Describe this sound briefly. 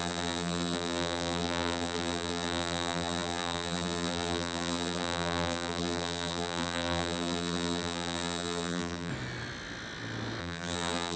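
The motor and propeller of a radio-controlled Super Cub model plane at steady throttle, heard from a camera on the airframe with air rushing past: a steady high whine over a low drone.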